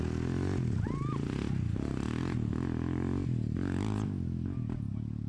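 Single-cylinder sport ATV engine running and revving up and down as the quad is ridden on its back wheels.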